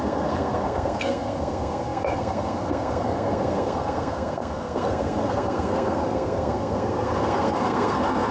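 Hot water poured from a stainless steel cook pot into a coffee press, then two sharp metal knocks about two seconds in, the first the louder, as the pot is set down on a wooden picnic table. A steady rushing noise runs underneath and grows a little louder near the end.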